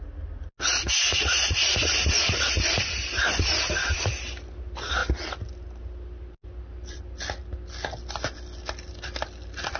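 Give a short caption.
Thick clear nano tape being peeled and stretched between the fingers.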